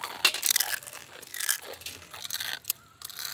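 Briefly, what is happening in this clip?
Crisp fried rose cookies (achu murukku) being bitten and chewed: irregular crunches and snaps.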